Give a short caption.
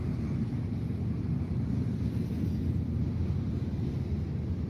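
Freight train of empty open-top hopper cars rolling past, a steady loud rumble of wheels on rail.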